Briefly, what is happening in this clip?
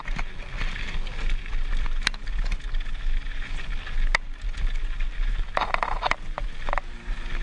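Mountain bike ridden over a rough trail, heard through a mounted action camera: a steady low wind rumble on the microphone, with frequent rattles and knocks from the bike.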